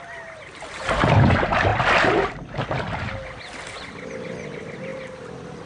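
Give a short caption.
Water splashing and churning as Australian pelicans plunge their bills into the water after fish, in three loud bursts.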